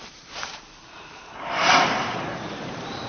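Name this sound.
whoosh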